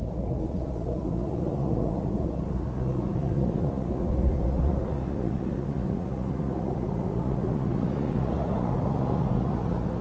Lacey Ln, Olancha, CA, USA - Owens Lake Ambience: Planes, Insects, Traffic
Metabolic Studio Sonic Division Archives:
Owens Lake Ambience. Sounds of low flying aircraft, insects and traffic from Highway 395. Recorded on Zoom H4N
California, United States, 14 September